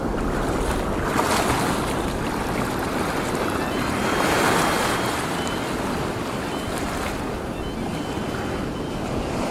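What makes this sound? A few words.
ocean waves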